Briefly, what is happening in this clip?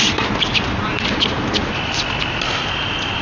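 Tennis ball being hit by rackets and bouncing on a hard court during a rally: a few sharp pops.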